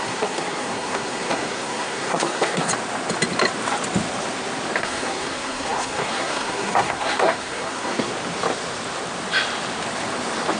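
Wind and rushing sea water around a sailing yacht in rough seas: a steady rush of noise with scattered short knocks and clatter.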